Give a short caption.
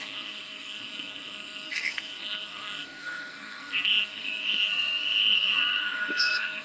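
Cordless hair clipper running with a thin, steady motor hum.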